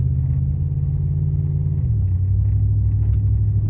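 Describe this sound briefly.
2003 Chevy Silverado's 5.3-litre V8 running through a Thrush Hush Turbo muffler, heard from inside the cab while driving.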